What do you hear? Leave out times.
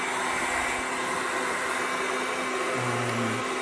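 Remington hand-held hair dryer running with a steady rush of air and motor hum.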